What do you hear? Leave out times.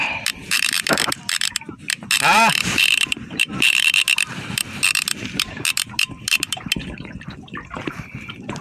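Shimano Torium 16HG conventional fishing reel cranked by hand, its gears whirring with rapid ratchet-like clicking as line is wound in against a hooked fish.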